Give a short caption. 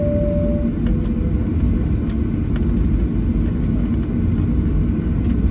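Cabin noise inside a Boeing 737-800 taxiing: a steady low rumble from its CFM56-7B engines at taxi power and the rolling airframe.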